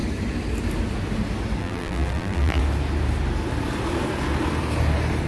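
Street traffic: a steady low rumble of road vehicles, with a single short click about two and a half seconds in.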